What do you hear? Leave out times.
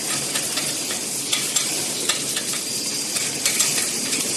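Electric welding arc crackling and sizzling steadily, with irregular sharper pops throughout.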